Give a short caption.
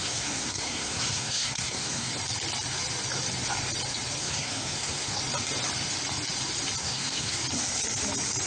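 Potato bites deep-frying in hot oil: a steady sizzling hiss with scattered small pops and crackles.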